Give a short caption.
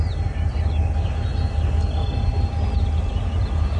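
Rural outdoor ambience: faint bird chirps over a steady low rumble.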